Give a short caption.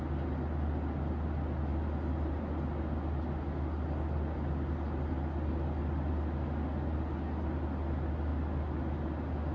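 Steady cabin noise inside a Boeing 737-800 airliner: a deep, even drone with a rushing hiss above it, unchanging throughout.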